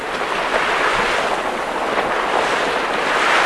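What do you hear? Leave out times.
Water rushing and splashing along the hull of a Westerly Centaur sailing yacht as she sails through a rough sea, with wind on the microphone.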